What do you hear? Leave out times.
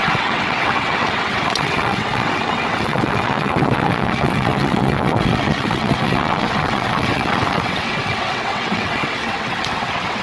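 Wind buffeting the microphone over the rolling noise of a knobby-tyred bicycle on a paved street.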